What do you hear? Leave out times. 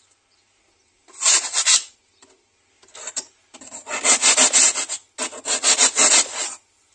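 Junior hacksaw sawing into expanding foam, in runs of quick back-and-forth strokes broken by short pauses.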